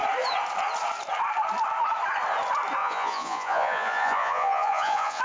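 A pack of hunting dogs yelping and baying together, many high overlapping cries without a break.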